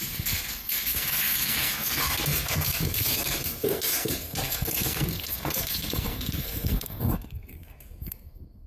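A dog's claws clicking and pattering on a hardwood floor as it moves about, going quiet about seven and a half seconds in.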